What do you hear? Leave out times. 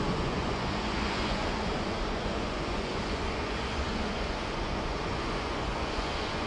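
Jet engines of airliners taxiing.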